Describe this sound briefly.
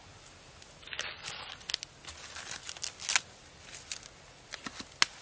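Split firewood pieces knocking and clacking against each other and the steel grate of a fire ring as they are handled and stacked.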